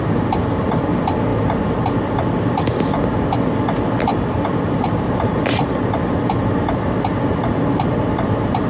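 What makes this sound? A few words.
turn signal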